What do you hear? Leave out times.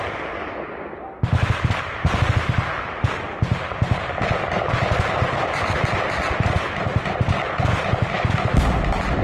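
Sustained automatic gunfire, several weapons firing in rapid, overlapping bursts.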